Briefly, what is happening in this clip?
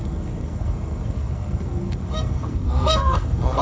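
A flock of large birds calling, many short calls overlapping.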